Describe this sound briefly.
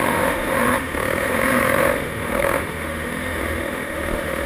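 Dirt bike engine running with the throttle rising and falling as the bike is ridden over rough ground, heard from the rider's helmet.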